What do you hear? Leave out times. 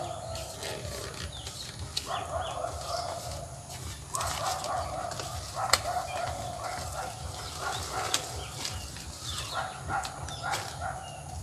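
Rustling and scraping of sacking cloth and coir rope being handled at the top of a kithul palm, where a toddy pot is tied to the cut flower stalk.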